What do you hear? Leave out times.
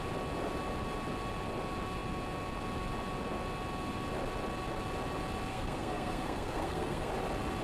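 Electric motor and propeller of a foam S800 flying wing whining steadily in flight, heard from the onboard camera under heavy wind rush.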